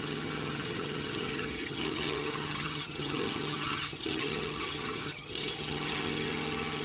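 Power drill running a step drill bit through a steel Honda oil pan, enlarging a pilot hole. The motor runs steadily with short catches and dips every second or so as the bit cuts the steel, and the drill stops abruptly at the very end.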